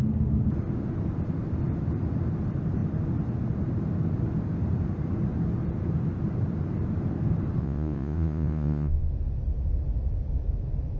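Steady low rumble of a truck on the move, engine and tyre noise heard from inside the cab. About two-thirds of the way through, the sound turns abruptly duller and deeper.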